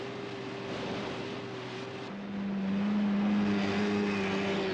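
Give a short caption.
Outboard motors of a group of small landing boats and inflatable assault boats running at full speed, a steady multi-pitched engine drone that wavers slightly.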